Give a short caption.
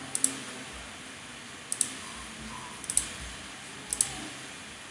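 Computer mouse clicking.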